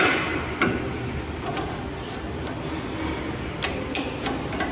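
Metal knocks and clicks as a portable line boring machine's bearing support and feed assembly are handled and fitted on the steel boring bar. The loudest is a knock right at the start, with another just under a second in and a few sharp clicks near the end.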